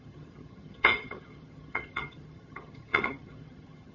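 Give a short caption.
Solid roller camshaft being slid by hand into a Ford 351 Cleveland block.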